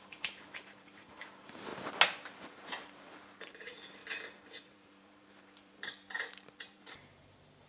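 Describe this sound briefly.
A metal fork clinking and scraping on a ceramic plate while twirling spaghetti.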